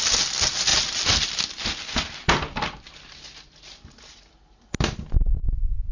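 Clear plastic bag crinkling and rustling as rubber boots are handled out of it, with a sharp knock about two seconds in. From about five seconds in, a loud, low, throbbing rumble takes over.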